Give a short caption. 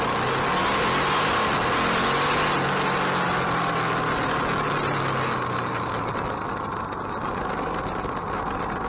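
KTM 1050 motorcycle's V-twin engine running under way on a mountain road, its pitch rising and falling with throttle and gear changes.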